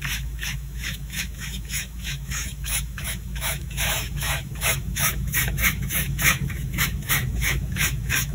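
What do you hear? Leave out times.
Watercolour paintbrush rubbing and scrubbing on paper and on the paint palette in short, faint strokes.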